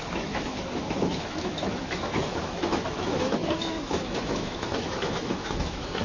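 Large hailstones falling hard: a dense, steady clatter of many stones striking the ground and surrounding surfaces.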